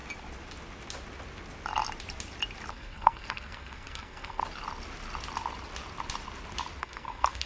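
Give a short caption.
Wood-burning stove fire crackling, with irregular clusters of sharp pops and snaps, over a steady low background of rain and wind.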